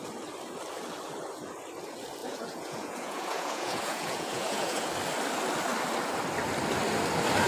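Sea waves surging and washing between the concrete tetrapods of a breakwater, a steady rushing that grows louder from about three seconds in.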